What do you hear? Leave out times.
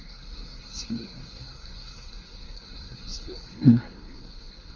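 A popper lure worked across a pond's surface.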